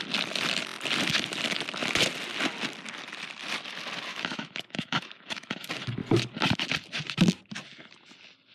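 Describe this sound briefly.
Crinkling, rustling handling noise of packaging and the phone.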